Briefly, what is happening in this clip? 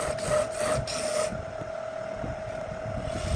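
Belt-driven wood lathe running with a steady hum while a hand-held turning tool cuts the spinning wood, a rough scraping hiss of shavings coming off that stops and starts many times as the tool is lifted and set back.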